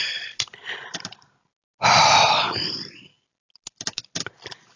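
A person's long breathy sigh about two seconds in, fading away, followed by a few faint light clicks.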